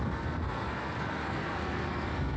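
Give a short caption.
Street traffic: cars and a semi-trailer truck drive past, their engines and tyres giving a steady rush with a low engine drone.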